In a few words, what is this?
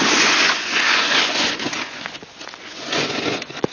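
camera handling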